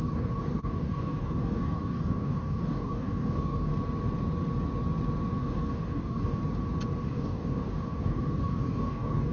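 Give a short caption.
Cabin noise of an Airbus A320 on final approach with its flaps extended, heard from a window seat over the wing: a steady rush of airflow and its CFM56-5A engines, with a steady high whine running through it.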